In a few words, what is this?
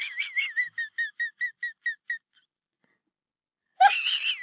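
calls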